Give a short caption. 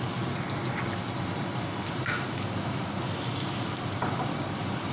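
A few light knocks and clicks of kitchen handling over a steady background hiss.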